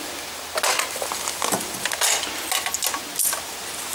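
A series of sharp, irregular metallic clicks and clinks: steel-cased 7.62×51 cartridges being pressed into an FN FAL magazine. The loading is stiff and uneven with this steel-cased ammunition.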